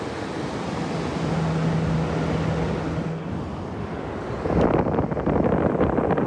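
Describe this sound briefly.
1960s Westinghouse Custom Mobilaire 5000 window air conditioner running: a steady rush of fan air with a low hum that comes and goes.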